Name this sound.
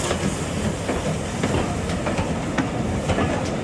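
steam train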